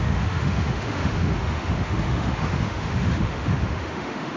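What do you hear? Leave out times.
Shallow ocean surf washing in and out around the feet, with wind buffeting the microphone as a low rumble.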